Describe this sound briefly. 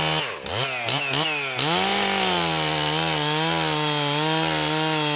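Husqvarna 266XP two-stroke chainsaw running at full throttle while cutting rounds off a log, its engine pitch dipping and recovering several times.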